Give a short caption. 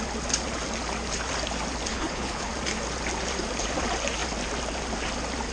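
Shallow rocky forest stream running with a steady rush and trickle, with a few faint sharp ticks over it.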